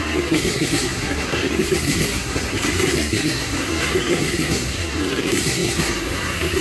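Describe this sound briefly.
Freight train tank cars rolling past close by: steel wheels clacking over rail joints in a steady rhythm over a heavy rumble.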